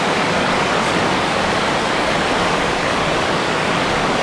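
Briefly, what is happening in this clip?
A steady, even rushing noise with no pitch or rhythm, like flowing water or wind.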